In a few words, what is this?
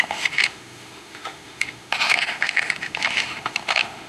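handling noise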